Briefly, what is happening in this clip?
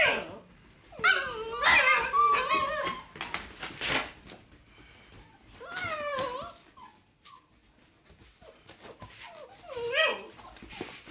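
Young Dogo Argentino puppies whining in about four bouts, each cry sliding down in pitch. There are a couple of low thumps between the cries.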